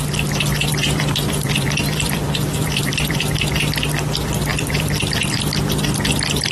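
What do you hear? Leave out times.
A cat lapping water from a pet drinking fountain.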